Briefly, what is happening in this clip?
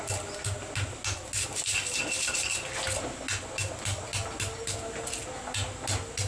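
Stone pestle grinding garlic and spices into a paste on a flat stone mortar (cobek and ulekan).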